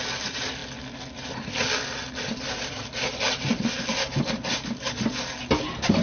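Plastic bag crinkling and rubbing as a rubber-gloved hand presses it down over salted plums packed in an earthenware crock, in irregular scratchy strokes, with a dull bump just before the end.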